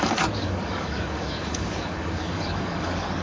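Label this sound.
cable connector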